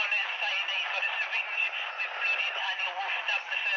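Continuous speech, thin and tinny with no low end, the words indistinct.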